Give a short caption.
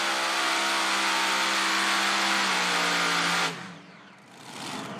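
Multi-engine supercharged super modified pulling tractor running at full power on a pull.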